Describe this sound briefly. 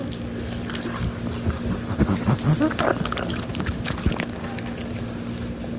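Pugs chewing, smacking and licking at hand-fed ham, with scattered wet clicks of their mouths.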